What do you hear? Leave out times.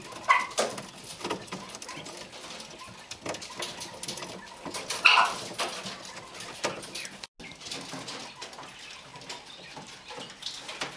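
Young quail chicks in a brooder calling with short peeps and chirps over a steady patter of small clicks and taps as they move about.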